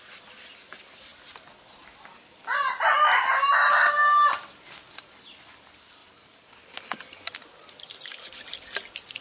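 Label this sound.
rooster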